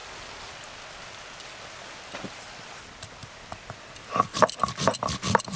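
A steady soft hiss. Then, from about two-thirds of the way in, a stone roller is worked back and forth over whole cumin seeds on a grooved stone grinding slab (shil-nora), making rapid, loud, gritty scraping strokes of stone on stone.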